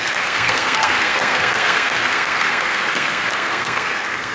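Audience applauding, many hands clapping together. It starts at once, holds steady and fades away near the end.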